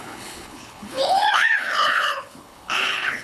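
A young child's high-pitched squeal during play, rising and falling over about a second, followed by a shorter shout near the end.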